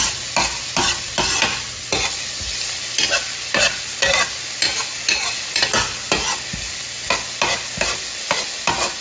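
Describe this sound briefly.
Metal spoon scraping and clicking against a square copper-coloured pan as minced garlic and onion are stirred in a little hot oil, with a light sizzle underneath.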